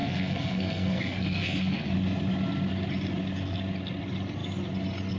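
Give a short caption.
Kubota rice combine harvester running as it cuts standing rice: a low, steady engine hum.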